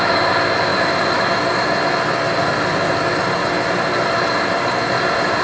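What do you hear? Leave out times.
Precision Matthews PM-935TV milling machine cutting steel with a high-speed-steel end mill: the steady hum of the motor and spindle under the noise of the cut.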